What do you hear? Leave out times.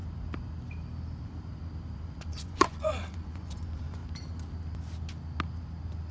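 A tennis ball bounced a few times on a hard court.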